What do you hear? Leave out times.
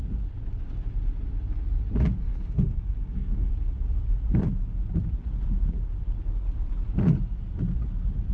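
Ford EcoSport driving on wet roads: a steady low rumble of engine and tyre noise.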